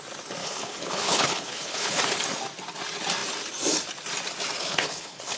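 Irregular rustling and handling of leafy vivarium plants as they are moved aside by hand.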